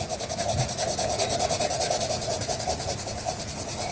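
Crayola Colors of the World colored pencil shading on coloring-book paper: faint, quick, even back-and-forth strokes of the lead scratching across the page as a first layer of skin tone is laid down.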